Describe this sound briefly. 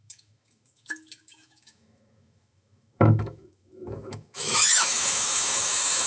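Paper drink-mix packet crinkling and powder sliding into a glass bottle, a couple of knocks on the counter.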